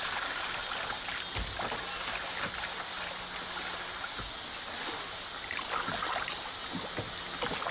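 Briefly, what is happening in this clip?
River water rushing steadily over shallow rapids around a plastic sit-on-top kayak, with irregular splashes and knocks against the hull.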